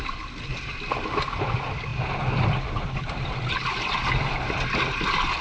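Water sloshing and splashing as a fishing net is hauled in through shallow water, with wind buffeting the microphone as a low rumble.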